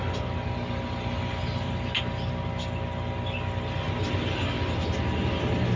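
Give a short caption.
A steady machine hum with several constant tones.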